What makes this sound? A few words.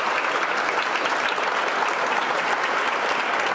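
applause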